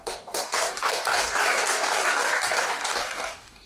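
Audience applauding: a few separate claps that quickly fill out into a round of applause, which dies away about three and a half seconds in.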